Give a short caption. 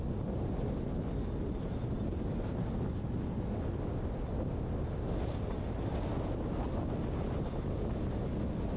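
Steady wind and road noise from a car driving at speed, a loud, even rumble heaviest in the low end, with wind buffeting the microphone.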